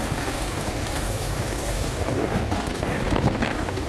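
Wind blowing across the microphone: a steady, loud noise with no clear pattern.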